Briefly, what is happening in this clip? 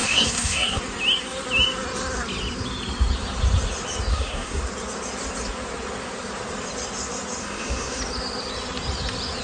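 Honeybees buzzing in a steady hum around an open hive, broken by a couple of sharp clicks.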